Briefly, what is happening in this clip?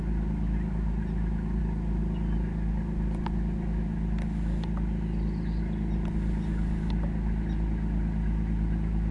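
Low, steady engine drone from a passenger motor boat underway.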